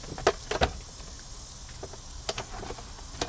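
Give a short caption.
Scattered light clicks and knocks of hand-handling inside a truck cab, over a steady high hiss.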